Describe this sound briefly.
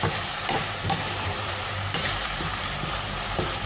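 Luffa and shrimp sizzling in a nonstick wok as a wooden spatula stirs them, with scattered knocks and scrapes of the spatula on the pan.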